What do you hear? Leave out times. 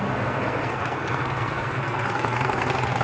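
Motorcycle engine idling steadily, with other motorcycles running in the background.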